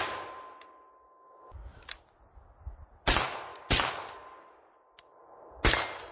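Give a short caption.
Suppressed AR-15 carbine fitted with a YHM Turbo K suppressor, fired about fifteen times.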